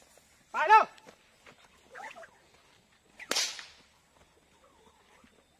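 A horse-training whip cracks once, sharply, about three and a half seconds in, used to drive the horses on. About a second in comes a short, loud call, the loudest sound here, with a fainter one a second later.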